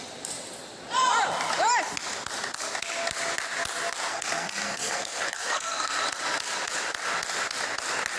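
Table tennis balls clicking off bats and tables in a large hall, an irregular patter of several hits a second from more than one table. Two loud short squeaks come about a second and one and a half seconds in.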